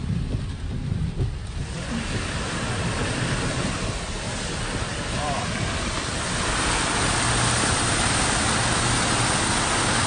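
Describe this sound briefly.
Truck driving through deep floodwater in heavy rain: water spraying and rushing against the underside, a loud steady wash over the low rumble of the road.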